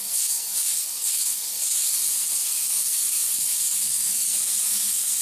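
Weeden 902 toy steam engine's oscillating cylinder puffing out exhaust steam in rhythmic chuffs, a couple a second and slowing, that about one and a half seconds in give way to one steady hiss of escaping steam.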